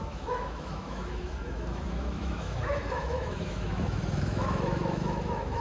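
Busy street ambience: background voices over the low rumble of passing motor traffic, growing louder in the second half.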